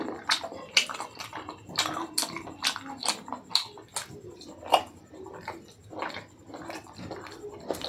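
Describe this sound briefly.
Close-miked wet chewing and lip-smacking of a man eating pork curry and rice by hand, with many sharp smacks and clicks.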